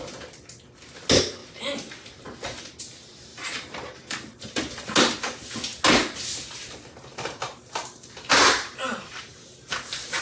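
A cardboard shipping box being opened and handled by hand: tape and cardboard scraping and rustling, with four sharp knocks.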